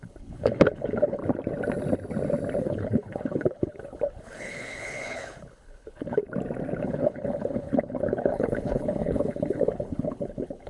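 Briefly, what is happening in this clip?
Scuba diver breathing through a regulator underwater.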